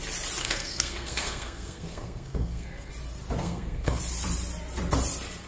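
Paper pattern pieces rustling and sliding over cloth as they are pressed and shifted into place on a table: a series of short swishes with a light knock near the end.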